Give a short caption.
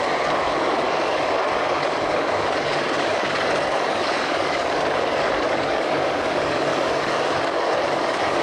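AH-64 Apache attack helicopter flying low and close, its twin turboshaft engines and rotors running with a steady, loud noise.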